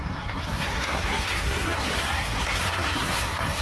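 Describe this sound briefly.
Legs splashing and sloshing through shallow lake water as a person wades.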